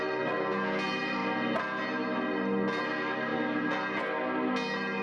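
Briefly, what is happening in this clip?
Church bells pealing: several swinging bells strike over and over, their tones overlapping into a dense, continuous ringing.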